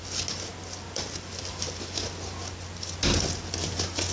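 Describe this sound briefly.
Fluffy slime made from glue, shaving cream and borax solution being kneaded and pulled between the hands: faint sticky crackles and small clicks.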